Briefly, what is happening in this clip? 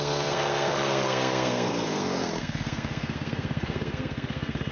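Dirt bike engines.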